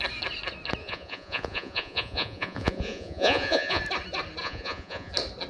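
A man laughing hard, a long rapid run of short 'ha' bursts.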